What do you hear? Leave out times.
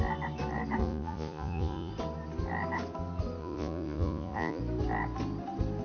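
Frogs croaking.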